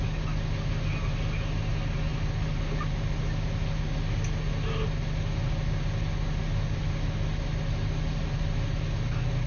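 Cat 6020B hydraulic mining shovel's diesel engine running steadily under digging load, a continuous low drone.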